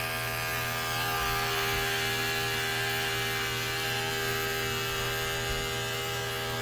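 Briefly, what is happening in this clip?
HOLDOG electric pet clipper running with a steady buzz as it shaves the fur between a corgi puppy's paw pads.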